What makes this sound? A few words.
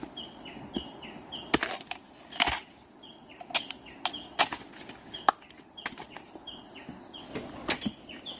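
chopping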